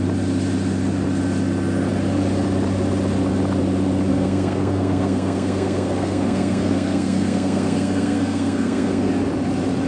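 Boat's engine running steadily under way, a constant low drone, with the rush of water and wind around the hull.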